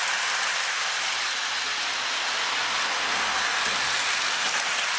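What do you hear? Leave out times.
Lionel O-gauge toy train running steadily around a loop of tubular three-rail track: a continuous mechanical whir and rattle from its motor, gears and wheels.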